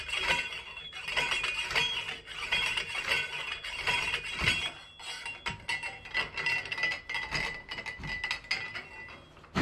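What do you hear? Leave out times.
Homemade pump drill of metal pipes, square metal bars and rope, driving a twist bit through a wooden plank: rapid metallic clinking and rattling as the shaft spins back and forth.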